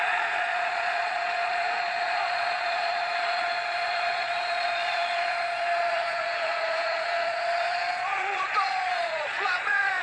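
A football TV commentator's drawn-out goal shout, "gooool", held on one steady note for about nine seconds and then breaking into falling cries near the end. Stadium crowd noise from cheering fans runs underneath.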